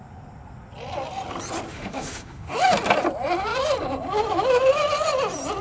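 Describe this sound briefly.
Electric motor and geartrain of an RGT 86110 RC rock crawler whining as it climbs rock, the pitch rising and falling with the throttle.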